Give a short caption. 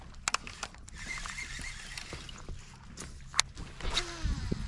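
A few sharp clicks from handling a baitcasting rod and reel in a kayak, over a low rumble of water against the hull.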